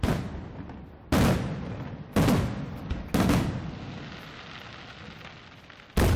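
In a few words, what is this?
fireworks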